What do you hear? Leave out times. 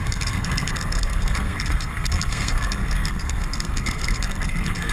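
Steady wind noise on the microphone, mixed with the tyre and road rumble of a recumbent bicycle rolling along an asphalt road.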